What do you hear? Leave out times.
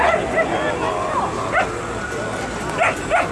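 A dog yapping in short, sharp barks, five in all.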